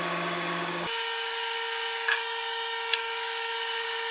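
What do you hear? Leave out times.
Steady hum with three short clicks spread through it, as the crankshaft of a Cadillac 472 V8 is turned slowly by hand with a breaker bar to line up the timing-chain marks.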